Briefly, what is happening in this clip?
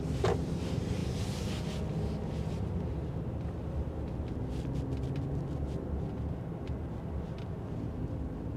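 Car driving on city streets, heard from inside: steady engine and road noise.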